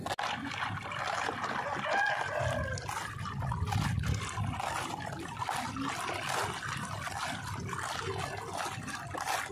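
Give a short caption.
Handfuls of dry, gritty charcoal-and-sand mix crumbled and let fall back into a plastic tub: a steady grainy pattering of falling grains full of small crackles.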